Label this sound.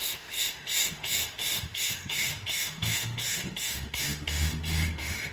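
breathing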